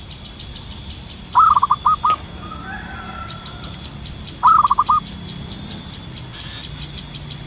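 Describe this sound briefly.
Zebra dove (perkutut) singing.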